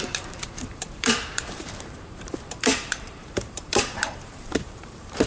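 Hand staple gun firing staples to fasten plastic sheeting over a log structure: five sharp clacks about a second or so apart, with fainter clicks between them.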